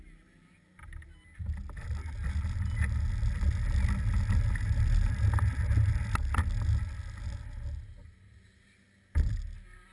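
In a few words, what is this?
camera handling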